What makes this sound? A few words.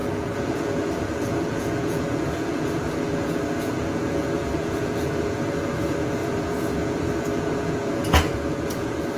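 machine hum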